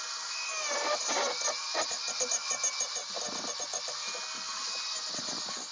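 Angle grinder with a saw-chain carving disc running steadily, its motor whining while the chain rasps and chatters in short irregular strokes as it cuts into a walnut branch.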